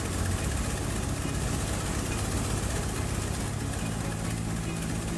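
Radial piston engine of an amphibian aircraft running steadily on a ground run, cowling removed and propeller turning.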